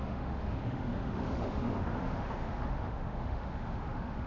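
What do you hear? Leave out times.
Downtown street traffic.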